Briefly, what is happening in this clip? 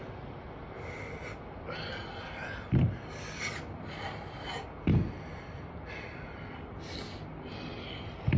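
A man breathing hard while working out with dumbbells.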